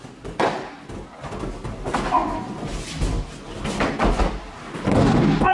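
Karate practitioners' bodies and feet thudding on tatami mats during throws and takedowns: a sharp thud about half a second in, then a louder thud near the end followed by a short shout.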